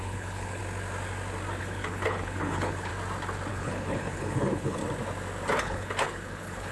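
JCB 3DX backhoe loader's diesel engine running steadily as the backhoe bucket digs through broken bricks and soil. A few sharp knocks of the bucket against rubble cut through, one about two seconds in and two close together near the end.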